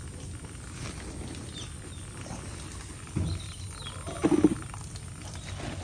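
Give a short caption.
Woven plastic feed sacks being rustled and opened.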